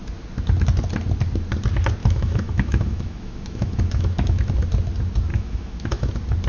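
Fingers typing on a low-profile computer keyboard: a rapid, irregular run of soft key clicks that gets louder about half a second in and trails off near the end.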